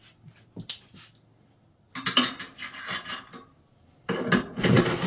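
Steel clinking and scraping from handling a Tikka rifle action and its action wrench: a few light ticks first, then runs of metal-on-metal clatter from about two seconds in and louder again near the end, as the wrench is taken off and the bolt is run.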